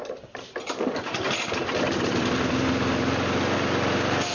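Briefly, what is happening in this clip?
Briggs & Stratton 35 Classic single-cylinder petrol lawnmower engine pull-started with its recoil cord.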